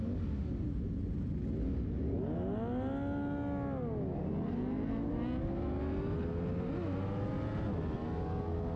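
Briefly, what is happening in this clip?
Several sport motorcycles idling together at a stop.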